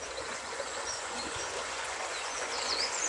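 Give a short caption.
After a brief silence, a small stream running steadily.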